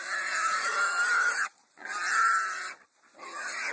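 A caught wild hog sow of about 120 lb squealing loudly, three long squeals one after another, as she is held down by catch dogs and men.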